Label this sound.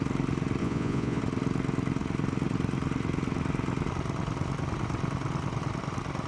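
walking tractor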